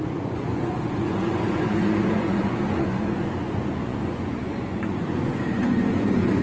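A motor vehicle's engine running amid road traffic noise, with a low hum that shifts in pitch and grows gradually louder.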